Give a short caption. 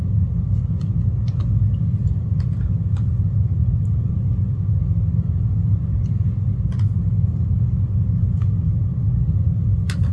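Steady low background rumble, with a few faint scattered clicks and taps.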